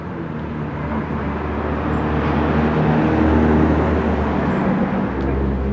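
A car driving past on the street, its noise building to a peak about four seconds in and then fading away. There is a single sharp click just before the end.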